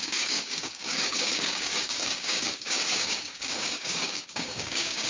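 Thin plastic parcel bag being snipped open with scissors and then crinkling and rustling as it is pulled open by hand, with many quick sharp crackles.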